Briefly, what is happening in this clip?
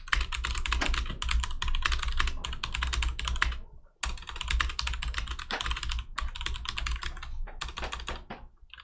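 Typing on a computer keyboard: several bursts of rapid key clicks with short pauses between.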